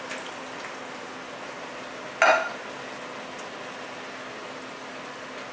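Chili mixture sizzling steadily in an enamelled cast-iron Dutch oven as canned diced tomatoes are poured in, with a few small clicks and one sharp knock about two seconds in.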